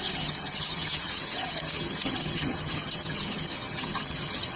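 Finely chopped onion sizzling in hot mustard oil in a steel kadhai: a steady frying hiss with a few small crackles.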